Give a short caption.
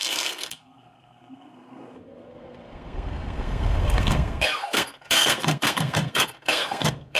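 A few sharp metal clicks.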